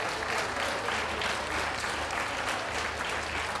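A crowd of spectators applauding steadily, many hands clapping at once.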